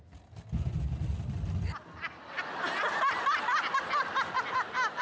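A low, muffled rumble for about a second as a man is lifted out of a flight case. Then an audience laughs and chuckles, with many short overlapping laughs.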